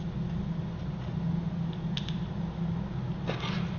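Small plastic clicks as the back cover of a medical alarm pendant is fitted and handled, with a short rustle near the end, over a steady low hum.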